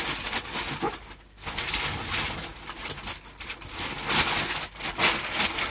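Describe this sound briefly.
Wrapping paper crinkling and rustling in irregular bursts as a present is folded and wrapped by hand, with a few brief pauses.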